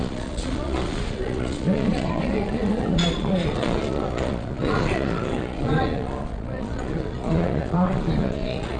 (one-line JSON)
{"title": "Hamburg, Neue Große Bergstr. - Discount bäckerei / discount bakery", "date": "2009-10-31 14:58:00", "description": "samstag, markt, discount bäckerei / saturday, market, discount bakery", "latitude": "53.55", "longitude": "9.94", "altitude": "33", "timezone": "Europe/Berlin"}